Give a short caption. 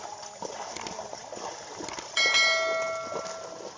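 Bullocks and a wooden levelling plank sloshing through flooded paddy mud.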